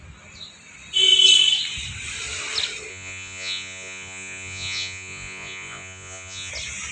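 Birds chirping: short falling chirps every second or so over a steady high background hiss. About a second in, a louder, harsh sound lasts about half a second.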